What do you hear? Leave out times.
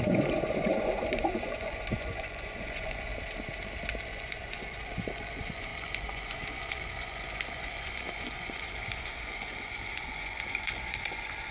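Water sloshing and gurgling with scattered small knocks.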